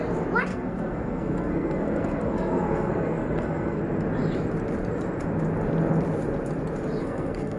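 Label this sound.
engine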